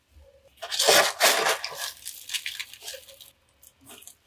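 A burst of crunchy rustling handling noise while succulents are being potted up, loudest for about a second, then thinning into lighter rustles and a few small clicks.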